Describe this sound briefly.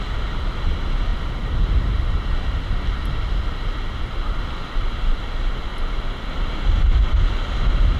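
Wind buffeting the microphone in gusts, over a steady wash of sea surf.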